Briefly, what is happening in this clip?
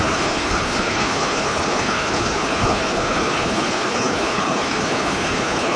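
Jet engines of a Japan Airlines Boeing 737-800, CFM56 turbofans at takeoff thrust.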